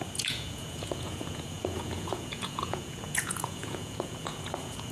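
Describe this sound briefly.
Close-up chewing of soft, ripe small bananas: wet mouth clicks and smacks, with a few sharper, louder clicks.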